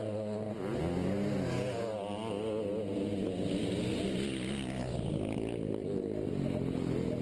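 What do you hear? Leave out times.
1981 Can-Am MX-6B 400's single-cylinder two-stroke engine racing under load, its revs rising and falling again and again through the run, heard close up from a camera mounted on the bike.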